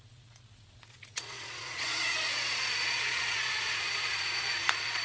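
Cordless drill starting about a second in and running steadily with a high whine, driving a long deck screw down through the brass ferrule into the walking stick. One sharp click near the end.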